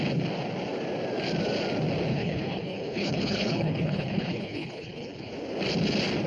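Steady rush of wind and choppy sea, with the low rumble of a destroyer's engines as it bears down head-on; hissing wave splashes come and go every second or two.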